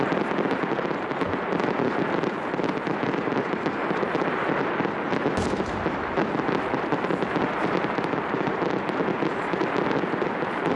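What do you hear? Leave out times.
Aerial firework shells bursting into crackling stars: a dense, continuous crackle of many small rapid pops.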